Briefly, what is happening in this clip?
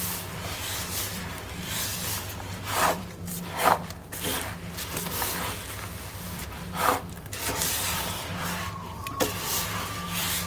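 Wooden spatula stirring roasted sesame seeds and jaggery syrup in a steel pot, scraping and rubbing against the pot in irregular repeated strokes, with a couple of sharp knocks early on.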